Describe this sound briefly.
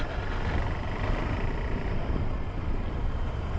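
Single-cylinder engine of a KTM 390 Adventure motorcycle running steadily as it is ridden at low speed, heard from the rider's seat as a loud, even low rumble.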